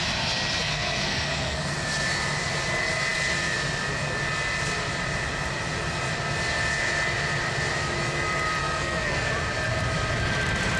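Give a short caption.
Jet airliner engines at taxi power: a steady high whine of several tones over a low rumble.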